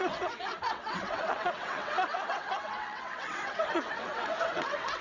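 Audience laughing and chattering, many voices overlapping.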